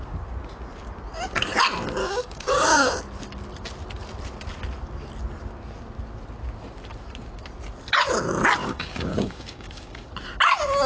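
Bulldog puppies barking: short, yappy barks that drop in pitch, in three bursts, about a second in, about eight seconds in and about ten seconds in.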